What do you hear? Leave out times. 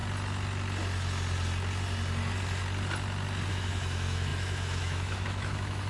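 Mini tracked excavator's diesel engine running steadily with a low hum while it works the arm and bucket.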